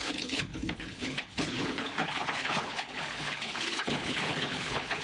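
Scraping, rustling and small knocks of wooden boards and debris being handled and pulled about during demolition of a ship's interior, an irregular crackle of many small clicks.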